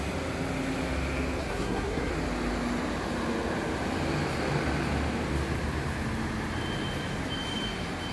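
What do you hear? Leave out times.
Road traffic.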